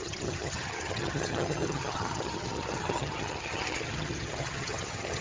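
Water trickling steadily from a garden hose into a shallow puddle, with wind buffeting the microphone.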